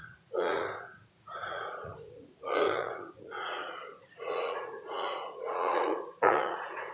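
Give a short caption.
A man breathing hard and fast from exertion during kettlebell swings and pull-ups.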